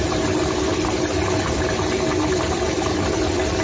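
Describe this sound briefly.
Potato pieces deep-frying in hot oil in a metal pot: a steady bubbling sizzle with scattered small crackles. A steady low hum runs underneath.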